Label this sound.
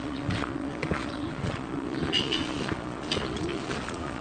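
footsteps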